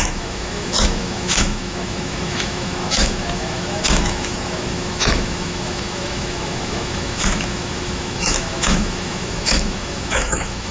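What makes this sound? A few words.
keyboard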